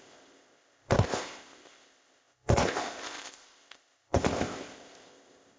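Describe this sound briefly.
Consumer fireworks going off.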